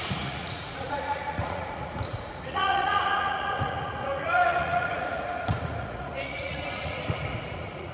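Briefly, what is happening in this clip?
Indoor volleyball being played in a large echoing gym: repeated sharp slaps of hands and forearms on the ball, mixed with players' shouted calls.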